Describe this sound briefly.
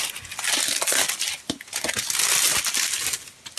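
Plastic shrink-wrap film being peeled off a boxed iPad Pro and crumpled.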